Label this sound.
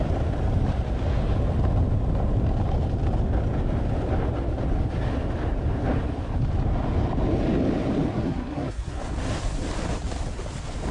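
snowboard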